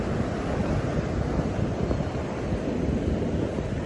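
Sea surf breaking and washing up a sandy beach in a steady rush, with wind rumbling on the microphone.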